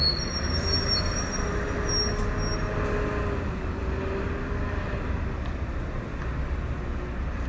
equipment used: Edirol R-09HR
after a bike ride